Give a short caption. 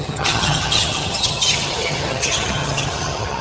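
Indoor basketball game sounds: a ball bouncing on the court and players' shoes and voices, echoing in a large hall. The busiest stretch.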